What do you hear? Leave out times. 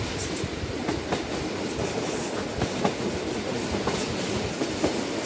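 Lilac limited express electric train running along the line, heard from inside the passenger carriage: a steady rumble with frequent sharp clicks from the wheels on the track.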